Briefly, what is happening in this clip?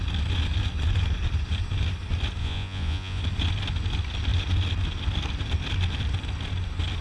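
Touring motorcycle's engine running steadily at road speed, a continuous low rumble mixed with wind rushing past the microphone.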